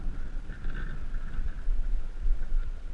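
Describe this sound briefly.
Wind buffeting the microphone, a low rumble that rises and falls unevenly, with a fainter steady hiss behind it.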